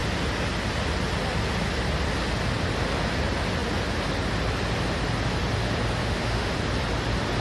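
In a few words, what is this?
river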